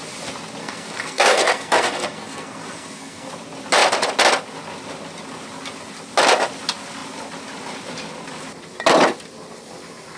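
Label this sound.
knocking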